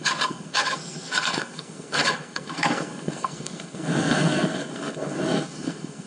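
Stainless steel tap box and brass ball valve being handled and threaded on by hand: a string of sharp metallic clicks and knocks, with a stretch of rubbing and scraping about halfway through.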